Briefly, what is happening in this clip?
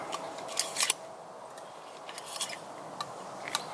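Scattered clicks and light metallic knocks as a small alcohol burner is taken out of its cloth pouch and its lids are opened.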